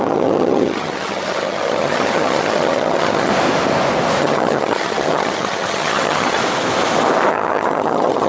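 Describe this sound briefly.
Wind buffeting the microphone and water rushing past the hull of a motor cruiser running at speed.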